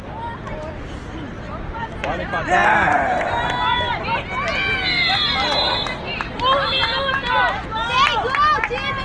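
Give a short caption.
Women's voices shouting and calling out during play, many short high-pitched calls overlapping one another.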